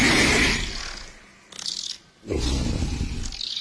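Film monster roaring twice: a loud, deep roar lasting about a second, then a second one about two and a half seconds in.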